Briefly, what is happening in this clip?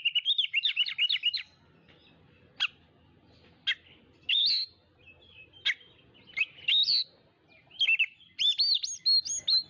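Oriental magpie-robin singing loudly in bursts of rapid, varied chirps and whistles, separated by short pauses.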